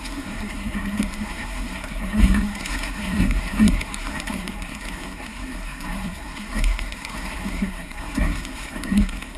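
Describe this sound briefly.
Small Sabot dinghy's hull slapping through choppy waves.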